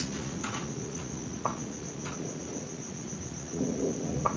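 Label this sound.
thunder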